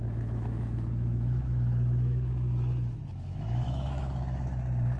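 2017 GMC Sierra 2500 Denali's L5P Duramax 6.6-litre turbo-diesel V8 running loud as the truck pulls away. The engine note climbs, dips about three seconds in and comes back up, a nasty-sounding diesel heard from outside the truck.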